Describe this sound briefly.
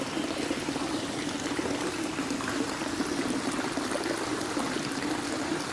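Steady pouring and trickling of running water into a pond.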